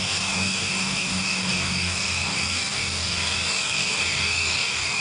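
DeWalt cordless drill running a 3-inch hole saw in reverse against a plastic bucket lid, its motor whining at one steady high pitch.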